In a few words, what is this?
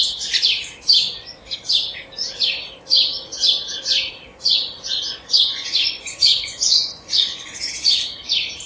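birds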